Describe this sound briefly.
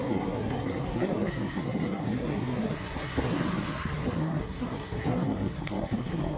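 Wind buffeting the microphone of a GoPro HERO 8 on a road bike climbing a paved hill: a steady, loud rumble with faint ticks here and there.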